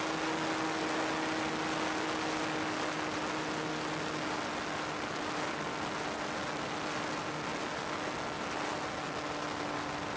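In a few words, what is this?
model airplane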